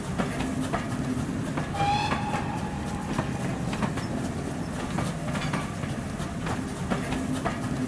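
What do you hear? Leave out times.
Train running on rails, its wheels clicking over the rail joints in a steady rhythm over a constant low rumble.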